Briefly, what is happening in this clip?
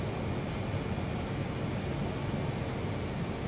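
Steady whirring hum of a passenger train standing at a station platform, with a couple of held tones in it, from its onboard equipment running.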